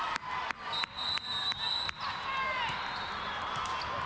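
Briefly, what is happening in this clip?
Indoor volleyball match: constant chatter of players' and spectators' voices, with the volleyball being hit and bouncing off the court.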